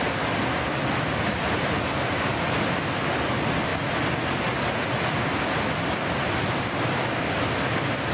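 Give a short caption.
Waterfall plunging into a pool inside a cave: a loud, steady rush of falling water.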